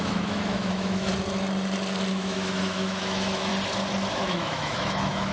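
Two diesel pickup trucks racing down a drag strip at full throttle: a steady engine drone whose pitch drops a little about four seconds in.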